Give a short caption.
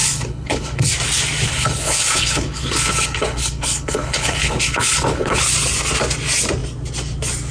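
Paper and card being handled for card-making.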